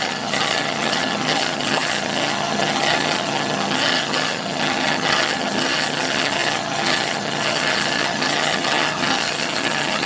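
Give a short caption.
Engine of a Dirty Hands 25-ton hydraulic log splitter running steadily at constant speed.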